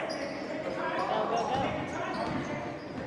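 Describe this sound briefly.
Basketball dribbled and bouncing on a hardwood gym floor during game play, with players and spectators calling out.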